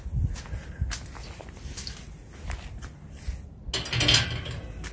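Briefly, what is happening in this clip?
Handling noise from a handheld phone being carried on foot: scattered clicks, knocks and scuffs.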